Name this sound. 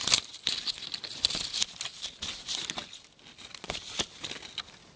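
brush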